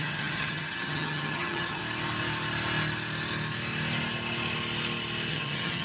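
Small four-stroke engine of a backpack power sprayer running steadily at an even speed.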